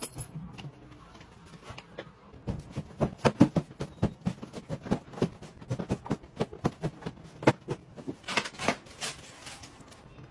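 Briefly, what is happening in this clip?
A quick run of clicks, knocks and rattles as objects and cardboard boxes are handled.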